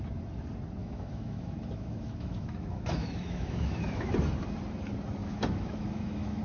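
Kawasaki C151 train's passenger doors opening at a station stop: a sharp clunk about two and a half seconds in, then a falling whine. Another click comes near the end, over the steady hum of the standing train.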